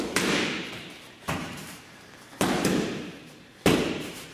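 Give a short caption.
Boxing gloves smacking focus mitts in punching combinations.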